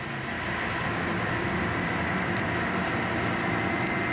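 Steady running noise of a vehicle: an even low rumble with a thin, steady high whine held through it.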